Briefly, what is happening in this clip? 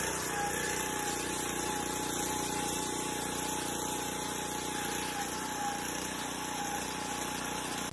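A steel hand edger scraping along the edge of wet concrete, a gritty scraping with a few small ticks.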